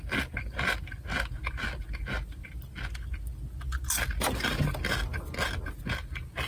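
A person chewing and crunching chips: a run of faint, irregular crisp crunches, with a louder cluster about four seconds in.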